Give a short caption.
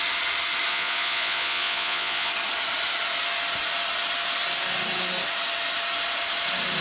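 Angle grinder cutting a small piece of sheet metal, running continuously with a steady whine over a harsh grinding hiss.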